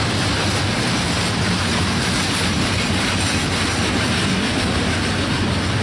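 Freight train cars rolling steadily past, a continuous low rumble of steel wheels on rail.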